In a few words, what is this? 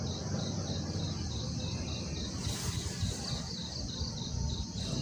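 insects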